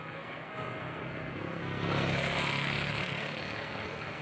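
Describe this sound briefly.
A Hino RN285 coach's diesel engine running as the bus drives off across the terminal.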